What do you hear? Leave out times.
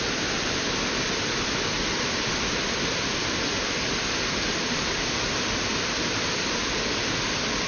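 Creek waterfall: a loud, steady rush of falling water that does not change.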